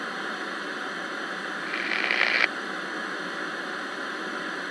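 Steady hiss of static, with a louder burst of higher, harsher static about two seconds in that lasts under a second and cuts off suddenly.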